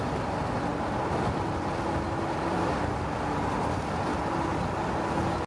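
Steady road and engine noise heard inside a moving car's cabin, with a faint low hum, cutting off suddenly near the end.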